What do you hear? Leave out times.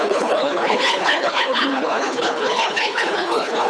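Many people talking at once: overlapping conversation, with several voices going together and none standing out.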